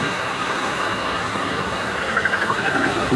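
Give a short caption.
Kubota M6040SU tractor's four-cylinder diesel engine running steadily under load as it drags a rear rotary tiller through flooded paddy mud.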